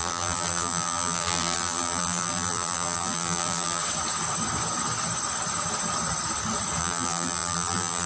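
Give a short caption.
Steady rush of water flowing through a small stone-lined drainage ditch, with a constant high insect drone over it.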